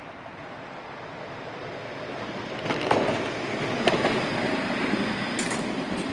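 Electric tram running past on its rails: a rumble that swells about two seconds in, with two sharp wheel clacks about a second apart and a brief high-pitched sound near the end.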